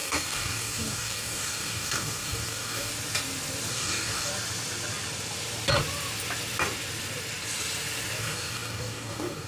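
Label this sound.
frying food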